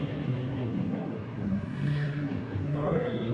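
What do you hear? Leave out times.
Steady roar of a gas-fired glass furnace (glory hole) in a glassblowing studio, with people's voices in the background.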